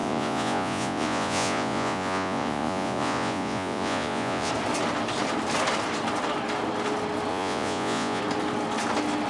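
Bus driving along a road, heard from the front of the cabin: a steady engine and road noise with a faint whine and frequent rattles and clicks from the bodywork and fittings.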